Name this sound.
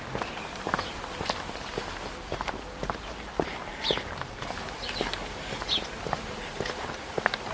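footsteps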